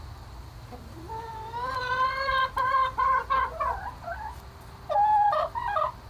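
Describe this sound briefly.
Hens calling: drawn-out calls that rise in pitch, each running into a string of quick repeated clucks.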